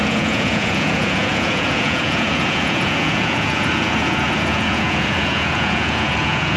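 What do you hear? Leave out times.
Swaraj 8100 combine harvester running under load as it cuts wheat: a steady diesel engine hum with the rush of the header and threshing gear.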